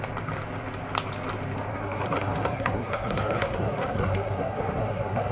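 Light crackling and rustling as a strip of soda crackers is handled and snapped apart, then bitten, over a steady low hum.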